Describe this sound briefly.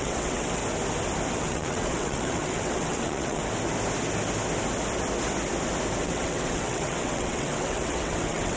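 Steady, dense noise from machinery on a nail-factory floor. It forms one even wash with a low hum underneath and no separate strokes standing out.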